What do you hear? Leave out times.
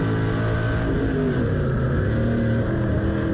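USRA stock car's V8 engine heard from inside the car at racing speed. It holds a steady low note.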